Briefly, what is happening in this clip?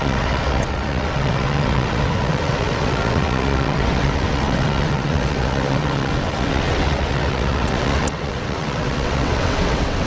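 Union Pacific double-stack intermodal freight cars rolling past: a steady loud rumble and rattle of steel wheels on rail.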